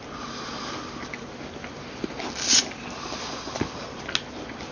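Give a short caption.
Mother dog licking and mouthing a newborn puppy to clean it after birth: soft wet clicks and smacks.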